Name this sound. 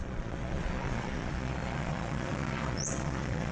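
city ambience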